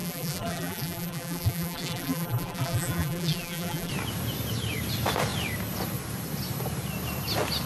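Outdoor field ambience with scattered short, high chirps that fall in pitch, several in quick runs, and one louder sharp call a little past halfway, over a steady high thin whine and a low rumble.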